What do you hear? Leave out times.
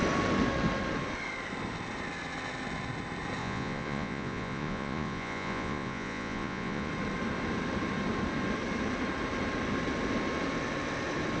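Mini Skywalker RC plane's electric motor and propeller whining in flight, heard from on board with wind rushing over the microphone.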